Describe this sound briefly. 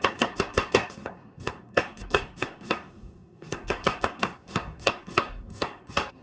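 Chef's knife slicing an onion on a plastic cutting board.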